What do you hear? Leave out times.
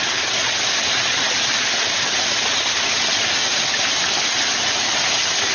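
Small waterfall pouring over a rock ledge onto the rocks below: a steady, loud rushing hiss.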